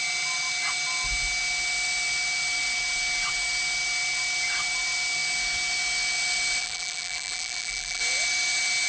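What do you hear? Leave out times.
DeWalt router on a CNC machine running steadily with a constant high whine while the machine moves it through a cut.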